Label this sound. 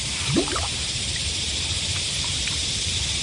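fishing lure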